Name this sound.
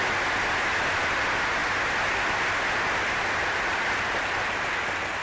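crowd applause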